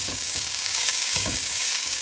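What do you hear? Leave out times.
Shredded cabbage, chicken and vegetables sizzling in a little oil in a non-stick pan, stir-fried with a plastic spatula: a steady hiss with irregular soft strokes and scrapes of the spatula through the food.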